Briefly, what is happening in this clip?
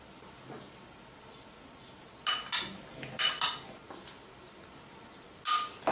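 Metal spoon clinking and scraping against ceramic bowls as salad ingredients are scooped out and tipped into the mixing bowl: several clusters of sharp clinks with a short ring.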